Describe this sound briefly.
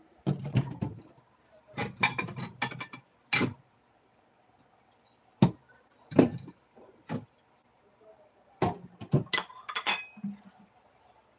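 Irregular knocks and clinks of kitchen utensils and cookware: sharp strokes, some dull and some ringing, come singly and in short clusters with quiet gaps between.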